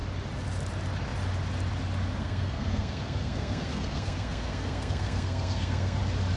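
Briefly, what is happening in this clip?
CSX freight train's diesel locomotives approaching at a crawl: a steady low engine drone that grows louder as they near.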